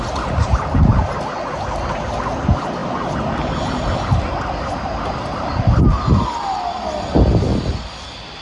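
Outdoor street ambience with a steady background hiss, a few low thumps, and a single tone that falls in pitch over about a second, two-thirds of the way through.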